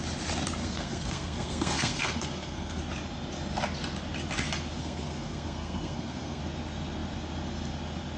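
Cardboard packaging handled: scattered rustles, scrapes and light taps as a plug-in phone charger and its cardboard tray are slid out of the box, busiest in the first half. A steady low hum runs underneath.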